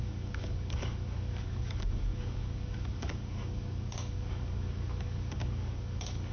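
A handful of short, sharp computer mouse and keyboard clicks, spaced irregularly, over a steady low hum.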